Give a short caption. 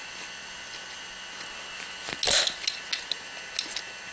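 Irregular sharp clicks and knocks on a Sony Handycam body as a cat paws at the camera and its dangling lens cap, over the camcorder's faint steady hiss and hum.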